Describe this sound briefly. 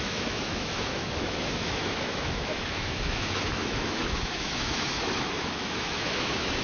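Choppy sea surf washing and breaking on the shore, a continuous rush of water. Wind buffets the microphone throughout.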